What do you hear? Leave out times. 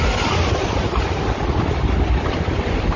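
Wind rumbling on the microphone and street traffic noise, heard from an open horse-drawn carriage as it moves.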